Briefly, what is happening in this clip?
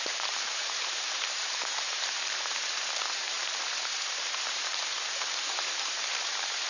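Steady rain falling, an even hiss with scattered sharper drop hits.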